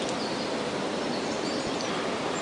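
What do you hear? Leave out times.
Woodland ambience.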